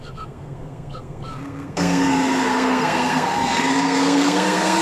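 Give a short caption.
A stock race car's engine and squealing tyres as it skids and turns, heard in several loud edited stretches that start and stop abruptly.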